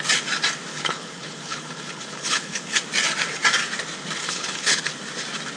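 Hands handling and peeling apart the pleated paper element of a cut-open high-pressure outboard fuel filter: irregular rustling, crinkling and light scraping, a handful of louder crackles among softer rubbing.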